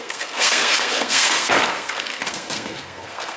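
Cardboard box and foam packing rustling and scraping as they are handled, with short crackles and knocks throughout.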